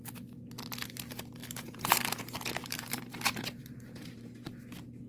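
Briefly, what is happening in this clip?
Waxed-paper wrapper of a 1990 Donruss baseball card pack being crinkled and torn open by hand, in a few short bursts.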